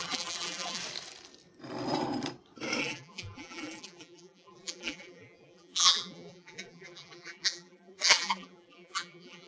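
Crinkling rustle of a plastic bread bag being handled, then light clicks and knocks of an aluminium drink can being picked up. A sharp crack comes near the end as the ring-pull is worked open.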